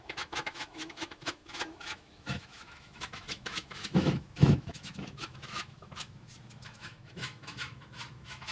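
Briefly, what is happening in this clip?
Hand rubbing and rasping on a workpiece in irregular short strokes.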